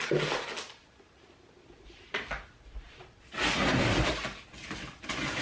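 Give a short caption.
Hands packing an order on a tabletop: several sharp knocks and clinks of small product bottles and jars being set down, and stretches of rustling and scraping as a cardboard shipping box is handled.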